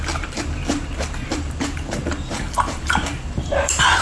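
Close-miked chewing of raw marinated mud snails: wet mouth sounds with many small, irregular clicks.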